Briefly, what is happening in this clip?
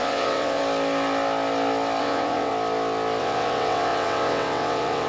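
Mud-bog pickup's V8 engine blipping the throttle unevenly.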